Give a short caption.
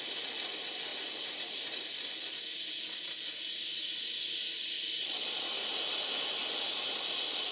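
A 5-inch gauge GWR 14XX live-steam model locomotive blowing off steam: a loud, steady hiss that starts suddenly and keeps on. Water is thrown out with the steam and spatters the engine, the sign of the boiler priming.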